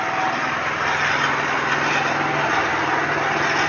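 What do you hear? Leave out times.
Small petrol engine running steadily, driving a 200 kg animal-feed mixer.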